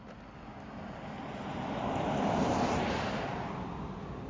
Soundscapes > Urban
Car driving by recorded in an urban area.
car, traffic, vehicle